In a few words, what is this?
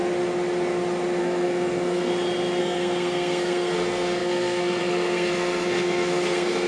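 bandsaw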